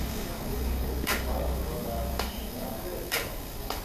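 A few sharp clicks, about a second apart, from a plastic electric kettle being handled, over a low steady hum.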